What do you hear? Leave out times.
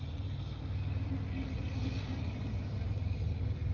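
Distant rumble of a SpaceX Falcon Heavy rocket's engines in ascent, a deep continuous roar that grows steadily louder.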